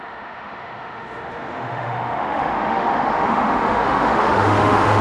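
Audi S4 sedan with its turbocharged V6 driving past: engine and tyre noise grow steadily louder as the car approaches, with a low steady engine note, loudest as it passes close near the end.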